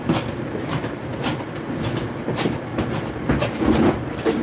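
Scattered light clicks, knocks and rustling from kitchen items being handled out of sight, the loudest knock about four seconds in, over quiet room tone.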